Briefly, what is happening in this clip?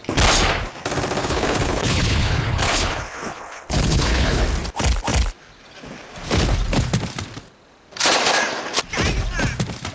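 Gunfire.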